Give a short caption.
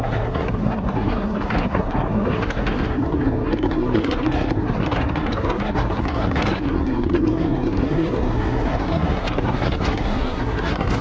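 Porsche 718 GT4's flat-six engine under hard driving at track speed, heard from inside the cabin, its note climbing several times under a heavy, steady roar of wind and road noise.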